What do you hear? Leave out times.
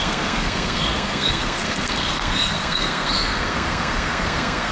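A walker's footsteps on an asphalt road.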